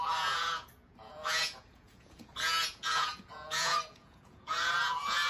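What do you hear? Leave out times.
Domestic Chinese geese honking in rapid bouts of loud, repeated calls, several birds at once, with short lulls between bouts.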